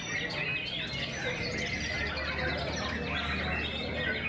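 White-rumped shama (murai batu) singing in a dense, unbroken run of fast whistled phrases, with other caged birds singing at the same time around it. A low steady hum comes in about two seconds in.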